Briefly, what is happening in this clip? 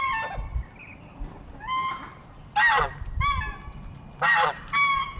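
Domestic geese honking: a run of loud, short, nasal calls from several birds, coming irregularly one after another and sometimes overlapping.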